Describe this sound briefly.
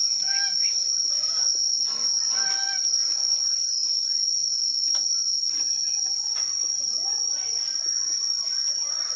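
Steady high-pitched insect drone.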